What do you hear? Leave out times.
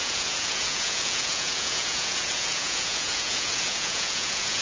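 Loud, steady white-noise static hiss with no other sound: no taps, clicks or dough handling can be heard under it.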